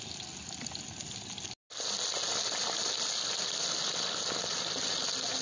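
Oats-coated chicken pieces deep-frying in hot groundnut oil in a wok: a steady sizzle that drops out for a moment about one and a half seconds in and comes back much louder.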